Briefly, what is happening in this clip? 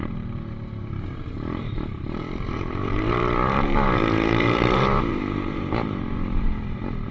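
Dirt bike engine revving, its pitch rising and falling again and again as the throttle opens and closes.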